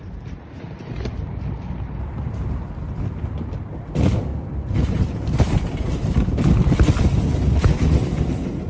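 Metal shopping trolley being pushed along, its wheels rumbling over the ground and its wire basket rattling, heard from a phone lying in the trolley. The rattle gets louder about halfway in and eases off near the end.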